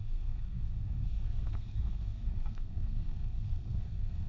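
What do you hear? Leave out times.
Renault Clio driving over a rough dirt road: a steady low rumble.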